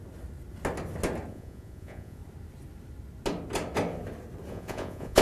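5/16-inch nut driver on the hex-head screws of a dryer's sheet-metal front panel, tightening them: a few scattered metallic clicks and light knocks, with the sharpest near the end.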